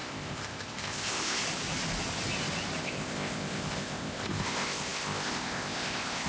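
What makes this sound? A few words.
wind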